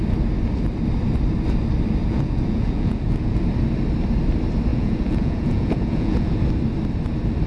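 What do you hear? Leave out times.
Airbus A320 cabin noise heard from a window seat over the wing during the descent on approach: a steady low rumble of the engines and rushing air, with a faint steady whine above it.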